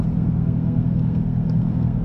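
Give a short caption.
Vehicle engine idling steadily with a low hum and rumble.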